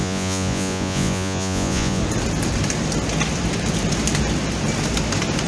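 Steady rain falling, an even hiss with scattered sharper drop ticks. The sound cuts out completely for a moment near the end.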